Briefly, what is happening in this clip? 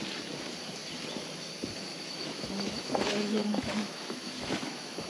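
Footsteps on dry leaf litter along a forest path, with a steady high-pitched insect drone behind.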